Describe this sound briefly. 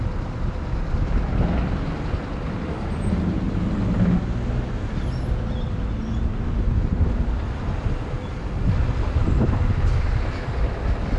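City road traffic: cars and a truck driving past.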